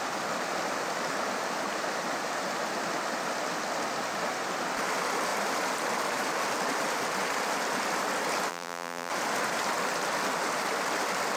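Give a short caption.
Rocky mountain creek rushing and tumbling over boulders in small cascades.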